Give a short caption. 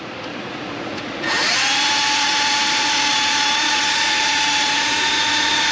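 Cordless drill spinning a wire wheel brush against a rusty brake caliper bracket and slide pin, scrubbing off corrosion.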